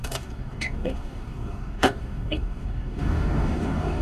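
Low, steady rumble of night-time street ambience with distant traffic, broken by a few sharp clicks, the loudest about two seconds in. About three seconds in it gives way to a steadier hiss of traffic noise.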